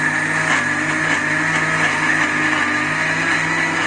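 Panasonic mixer grinder running steadily at full speed, its steel jar grinding soaked raw rice with rock salt into a smooth batter.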